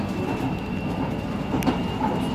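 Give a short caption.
Inside a Busan–Gimhae Light Rail train car running along its elevated track: a steady rumble of the running gear, with a thin whine that rises slowly in pitch.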